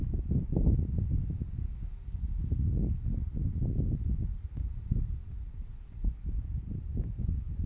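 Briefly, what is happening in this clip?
Wind buffeting an outdoor microphone: an uneven low rumble that rises and falls in gusts, with a faint steady high-pitched whine above it.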